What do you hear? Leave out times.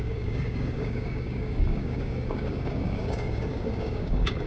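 Big adventure motorcycle's engine running as it rides a dirt track, heard from a helmet-mounted camera with wind noise on the microphone.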